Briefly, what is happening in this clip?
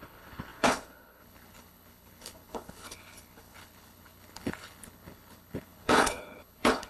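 Machete blade chopping a green plant stalk on a wooden workbench.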